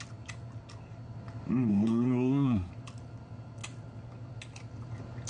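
Close-up eating sounds of a person chewing noodles, with scattered wet mouth clicks and lip smacks. About one and a half seconds in there is a wavering "mmm" moan of enjoyment lasting about a second.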